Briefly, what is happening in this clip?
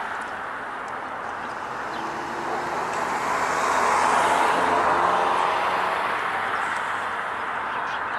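Road traffic passing.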